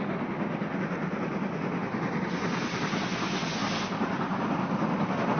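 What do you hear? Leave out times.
Steam locomotive running past close by, a steady rush of steam and running gear, with its steam whistle.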